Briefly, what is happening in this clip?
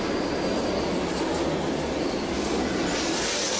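A metro train running into the station and braking to a stop: the motor whine falls steadily in pitch as it slows, over the rumble of wheels on rail.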